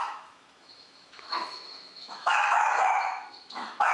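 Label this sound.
dog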